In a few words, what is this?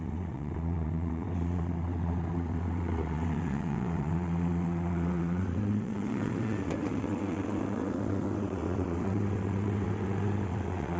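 loader engine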